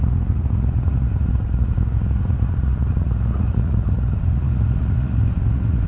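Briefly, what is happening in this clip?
Harley-Davidson Road King's V-twin engine running steadily at cruising speed, heard from the rider's seat.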